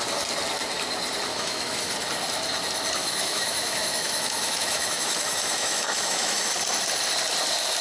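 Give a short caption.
Live-steam G-scale Accucraft D.S.P.&P. 2-8-0 locomotive running with its coaches: a rapid hissing beat of steam exhaust and wheels on the track.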